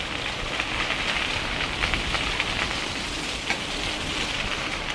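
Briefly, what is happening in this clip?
Bicycle riding noise.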